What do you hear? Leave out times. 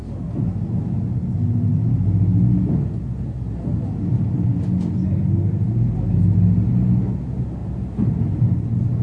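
The MAN D0834 four-cylinder inline diesel of a Volkswagen 17-230 OD Euro V bus running under way. Its note dips a little.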